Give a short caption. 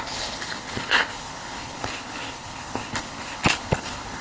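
Origami paper being folded and creased by hand: faint scattered crinkles and taps.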